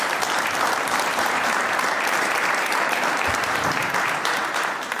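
Audience applauding, a dense clapping that starts at once and fades out near the end.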